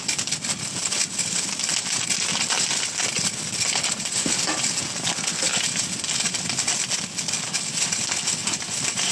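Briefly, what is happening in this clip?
Foil tea sachet crinkling as it is torn open and handled, over a steady hiss with many small crackles.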